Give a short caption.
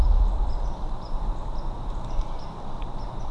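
Wind rumbling on the microphone.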